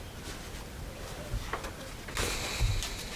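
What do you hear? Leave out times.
Paper rustling and crackling as the large fold-out schematic sheets of a spiral-bound manual are folded and pages turned.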